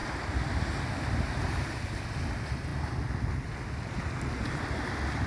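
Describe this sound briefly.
Small sea waves washing onto a sandy shore, with wind buffeting the microphone in a steady low rumble.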